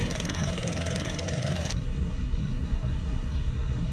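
Tadano all-terrain crane's engine running steadily, a low drone heard from inside the operator's cab. Over it a higher whine with a hiss runs until about two seconds in, then cuts off suddenly.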